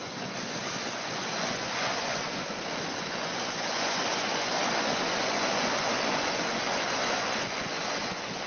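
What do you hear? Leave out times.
Rough ocean surf breaking on a rocky shore and foaming over rocks and kelp: a continuous rush of churning water that swells louder as each wave breaks.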